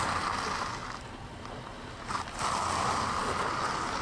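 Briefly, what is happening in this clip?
Range Rover L405 crawling down a rock and dirt slope: tyres crunching and scraping over stone and grit in several swells.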